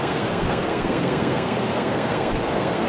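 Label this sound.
surf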